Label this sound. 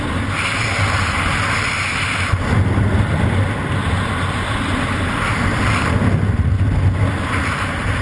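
wind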